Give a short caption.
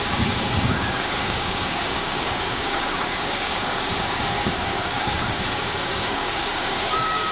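A1 Class 'Terrier' 0-6-0T steam tank locomotive No.672 'Fenchurch' drifting in with steam hissing.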